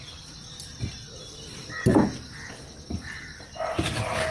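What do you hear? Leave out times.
Knocks and scrapes of a clay pot lid and a wooden spoon against an earthenware cooking pot, a few sharp knocks spread out.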